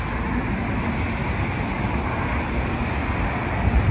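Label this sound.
traffic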